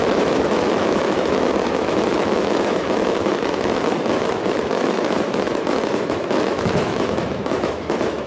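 Aerial fireworks bursting: a dense, continuous crackle of many shells going off at once, which thins to more separate bangs near the end.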